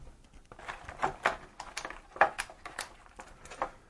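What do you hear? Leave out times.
Clear plastic blister-pack tray crinkling and clicking as small action-figure parts are pried out of it.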